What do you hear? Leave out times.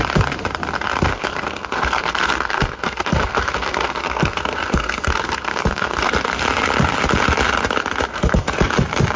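Kerala vedikettu fireworks.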